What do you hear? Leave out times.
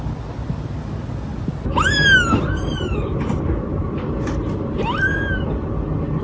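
Very young kittens mewing.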